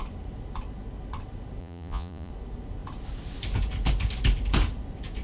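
Computer mouse clicked repeatedly, sharp separate clicks about every half second that come closer together in the second half, as a randomizer is run twelve times. A low rumble joins the clicks in the second half.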